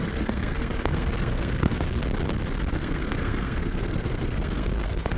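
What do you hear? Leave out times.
Heavy wind buffeting on the camera microphone of a moving motorcycle, a loud steady rumbling roar with scattered crackles from the overloaded microphone that drowns out the engine.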